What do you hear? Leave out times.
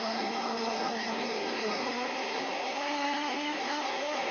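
Countertop blender running at high speed, puréeing boiled mushrooms.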